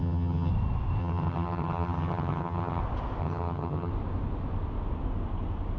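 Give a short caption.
A car driving along a city street: a steady low rumble of tyres, engine and wind noise.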